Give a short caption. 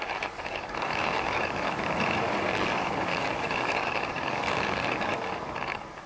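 Off-road 4x4 crawling over granite boulders: its engine running with a steady high whine, and scattered knocks and rattles as the vehicle climbs the rocks.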